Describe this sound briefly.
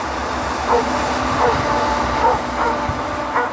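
Heavy road traffic making a loud steady low noise.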